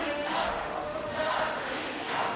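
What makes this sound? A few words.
crowd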